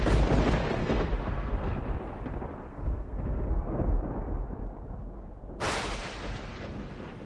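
Thunder: a sudden loud crack that runs into a long, deep rumble, then a second sharp crack about five and a half seconds in that fades back into rumbling.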